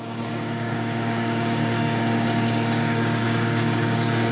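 A steady low mechanical hum with a whirring noise over it, like a running motor or fan. It swells in over the first second and cuts off abruptly about four and a half seconds in.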